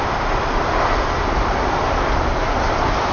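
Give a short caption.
Diesel engines of a Hitachi tracked excavator and a tracked piling rig running steadily, a continuous mechanical drone.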